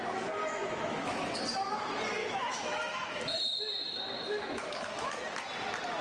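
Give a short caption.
Basketball dribbled and bouncing on a gym floor, with indistinct shouts and chatter from players and spectators, echoing in a large hall. A few brief high squeals cut through.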